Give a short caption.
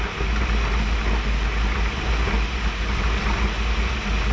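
Off-road race car heard from inside its cabin at speed on a dirt track: engine running under a steady deep rumble of tyres and chassis on rough ground.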